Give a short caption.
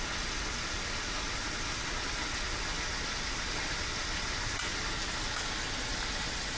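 Piece of fried chicken sizzling in a pan of hot, simmering sauce.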